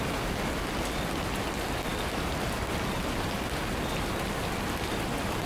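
Steady rain falling: a constant hiss with a low rumble beneath it and a few faint drop ticks.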